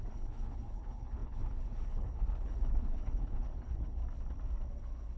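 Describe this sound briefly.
Off-road 4x4 driving over a rough gravel and volcanic-sand trail: a steady low rumble of engine and tyres with wind buffeting a hood-mounted microphone, and scattered light knocks from the track.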